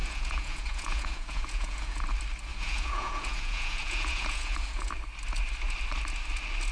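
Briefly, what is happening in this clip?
Santa Cruz Nomad mountain bike descending a rough trail at speed: tyres on dirt and rock, with a constant clatter of sharp knocks and rattles from the chain and frame. Wind rumbles on the microphone throughout.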